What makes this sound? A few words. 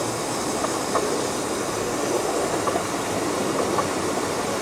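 steam locomotive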